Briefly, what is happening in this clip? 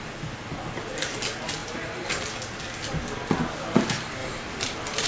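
Handling of a rigid cardboard trading-card box: a few light taps and clicks.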